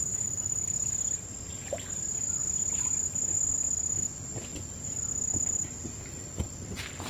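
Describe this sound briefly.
Crickets trilling.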